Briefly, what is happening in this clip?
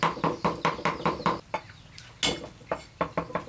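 Cleaver chopping meat and garlic on a wooden chopping block.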